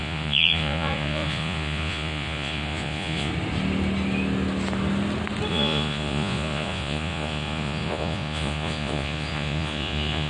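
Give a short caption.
Small dog playing with a plush toy right against the phone: a steady low rumble of fur and toy rubbing on the microphone.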